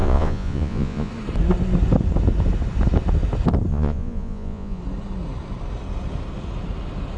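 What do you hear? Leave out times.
Car driving along a road, heard from inside: a steady low rumble of engine and tyres with wind buffeting the microphone.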